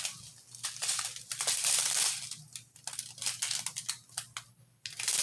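Small clear plastic bags of diamond-painting drills crinkling as they are handled, in irregular bursts with short pauses between.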